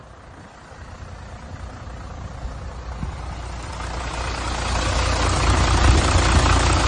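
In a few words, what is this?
diesel engine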